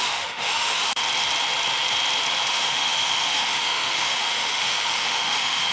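Electric food processor running, its blade mincing peeled ginger and garlic, with a steady high motor whine. It cuts out briefly twice in the first second or so, like short pulses, then runs continuously.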